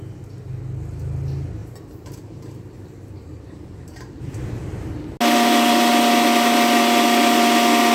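Kitchen mixer grinder switched on about five seconds in, its motor running at a steady whine while grinding boiled spinach into a paste.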